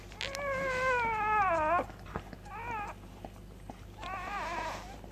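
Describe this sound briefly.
Newborn English Springer Spaniel x Kelpie puppies crying while nursing: a string of short, high, wavering squeaks.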